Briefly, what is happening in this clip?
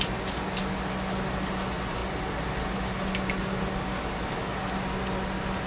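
Electric hair clipper running with a steady buzzing hum, with a few light clicks over it.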